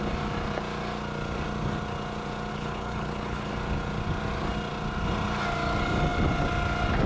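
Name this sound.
log splitter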